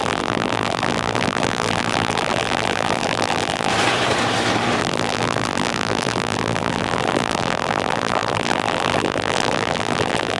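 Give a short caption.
A 4x4's engine heard from inside the cabin while driving a snowy dirt track.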